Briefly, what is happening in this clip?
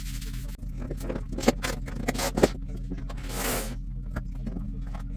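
A cloth dampened with all-purpose cleaner wiping across a tabletop in rubbing strokes.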